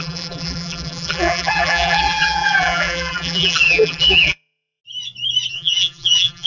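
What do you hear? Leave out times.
Baby ring-necked pheasant chicks peeping.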